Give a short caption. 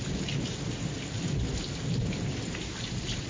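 Thunder rolling over steady rain.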